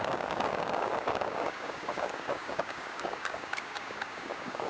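Hands scooping and scraping wet beach sand, a run of scattered crackles and scuffs, over a steady rush of wind on the microphone that is strongest in the first second.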